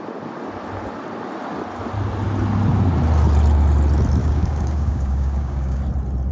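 A 1929 Ford Roadster hot rod with a 4.2-litre V8 driving past. The engine grows louder as the car approaches, is loudest as it passes about three and a half seconds in, and stays steady and low as it pulls away.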